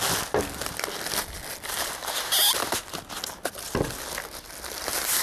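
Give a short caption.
Thin plastic wrapping rustling and crinkling as a plastic mower bumper is pulled out of it.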